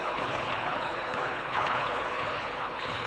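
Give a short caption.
Basketball bouncing on a court, irregular sharp thuds from dribbling and play, over the chatter of players and spectators in a gym.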